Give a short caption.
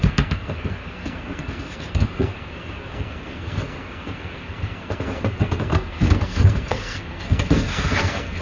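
A cardboard box being handled and opened by hand.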